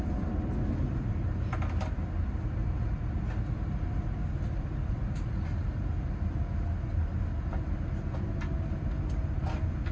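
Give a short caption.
Boeing 787-9 airliner heard from inside the cabin while rolling on the ground after landing: a deep, steady rumble with a faint whine slowly falling in pitch and a few knocks and rattles.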